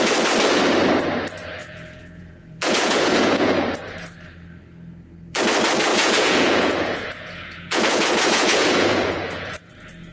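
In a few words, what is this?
rifle gunfire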